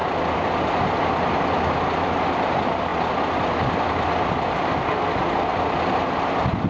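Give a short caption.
A diesel engine idling steadily throughout.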